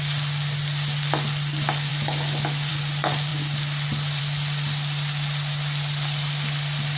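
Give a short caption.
Chopped onions frying in hot oil in a nonstick kadai.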